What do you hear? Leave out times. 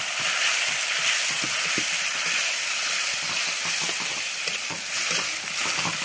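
Chopped tomatoes, dried red chillies and curry leaves sizzling steadily in hot coconut oil in an aluminium wok, the tempering of a rasam with the tomatoes being wilted. A steel ladle stirs them, with scattered scrapes and taps against the pan.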